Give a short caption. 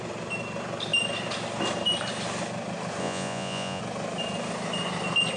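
Toyota Hilux Vigo's 3.0 L turbo-diesel engine running at low revs as the 4x4 crawls down a rutted off-road track, with a few sharp knocks as the wheels and suspension drop over ruts. Short high-pitched tones chirp on and off over it.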